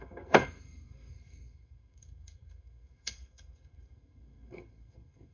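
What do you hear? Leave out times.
Steel tools and piston rings handled on a workbench.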